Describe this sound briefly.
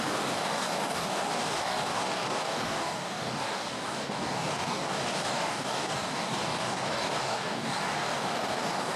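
Ocean surf: waves washing in and out as a continuous rush that swells and ebbs slowly.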